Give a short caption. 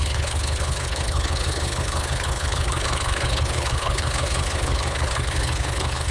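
Citroën CX GTi Turbo 2's turbocharged 2.5-litre four-cylinder petrol engine idling steadily with its bonnet open.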